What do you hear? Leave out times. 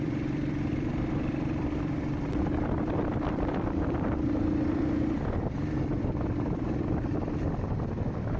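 Royal Enfield motorcycle engine running steadily while riding along.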